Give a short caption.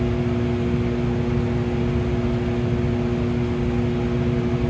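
Steady mechanical hum with an even airy rush, like a fan or air conditioner running, carrying two constant humming tones.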